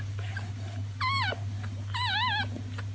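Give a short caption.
Newborn cocker spaniel puppy squealing.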